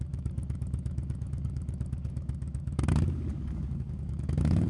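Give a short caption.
Harley-Davidson V-twin idling through Cobra 3-inch slip-on mufflers with a deep, throaty, pulsing exhaust note.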